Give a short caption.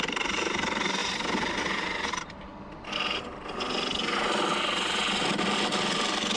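Lathe gouge cutting a spinning glued-up hardwood furniture leg, which the turner takes for maple.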